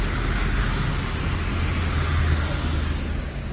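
A vehicle passing on the road: tyre and engine noise that swells with a low rumble, then fades.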